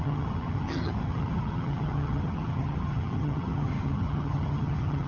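Badminton racket striking a shuttlecock once, a sharp smack about half a second in, over a steady low background rumble.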